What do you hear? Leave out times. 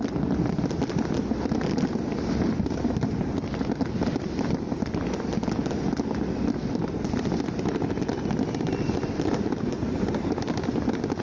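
Many fireworks and firecrackers going off at once: a dense, unbroken crackle of countless small pops and bangs.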